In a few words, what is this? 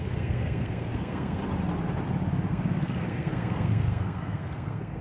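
motorcycle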